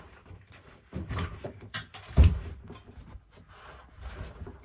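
Sheathed electrical cables being handled and pulled through a hole in a wall: a few light rustles and knocks, the sharpest about two seconds in.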